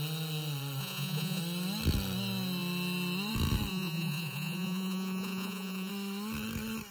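Dolmar 7900 79 cc two-stroke chainsaw at full throttle cutting a round off a thick log. Its engine note sags and recovers twice under load. Near the end the throttle is released as the cut finishes, and the revs fall away.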